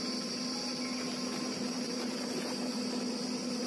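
Steady high-pitched drone of insects, even and unbroken, with a faint low steady hum underneath.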